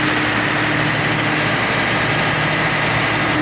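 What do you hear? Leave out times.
Mitsubishi S12R V12 marine diesel engine running loud and steady at a constant speed, freshly rebuilt after a complete overhaul.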